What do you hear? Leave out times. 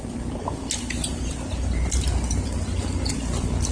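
A person chewing food close to the microphone, with many small scattered clicks from mouth and spoon.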